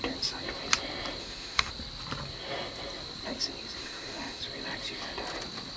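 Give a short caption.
Hushed whispering, too faint to make out, with scattered sharp clicks and rustles, over a steady high-pitched drone.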